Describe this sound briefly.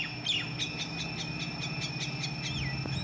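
A bird singing a quick run of repeated chirps, each sliding down in pitch, over a steady thin high whine and a low hum.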